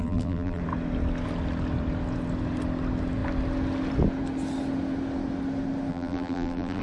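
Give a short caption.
Motorboat engine running with a steady drone over water.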